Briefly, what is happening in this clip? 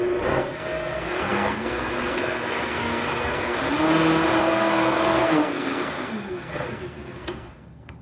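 High-powered countertop blender running on a thick pumpkin-seed sauce.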